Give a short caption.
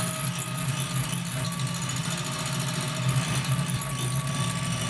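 Electric hand mixer running steadily at medium speed, its two beaters whisking foamy egg whites in a glass bowl as caster sugar is added for meringue. A constant motor hum with a steady whine above it.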